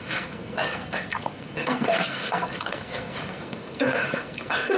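Irregular short crunches and clicks as a piece of baked crushed-crisp brick is broken off, bitten into and chewed.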